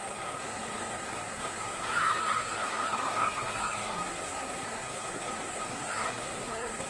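Steady rural outdoor background hiss, with an animal's long call about two seconds in that lasts about two seconds and falls slightly in pitch, and a short falling call near the end.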